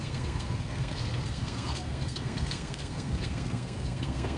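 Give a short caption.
Shrimp sizzling in hot oil in a steel wok, stirred with metal utensils that click and scrape against the pan.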